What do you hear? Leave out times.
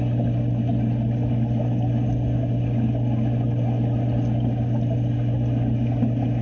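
Steady low machine hum with a continuous rushing noise, unchanging throughout.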